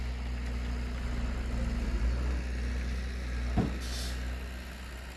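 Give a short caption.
Heavy diesel machinery, dump truck and excavator engines, running with a steady low rumble.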